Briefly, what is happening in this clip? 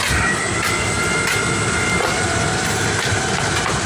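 A running Green Mountain pellet smoker: a steady hum with a thin, slightly wavering whine, and scattered sharp clicks and ticks.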